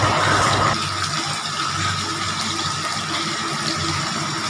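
Onion-tomato masala frying in oil in a steel pot, a steady low sizzle that drops slightly about a second in.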